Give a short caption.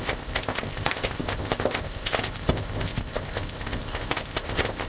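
Heavy rain mixed with hail.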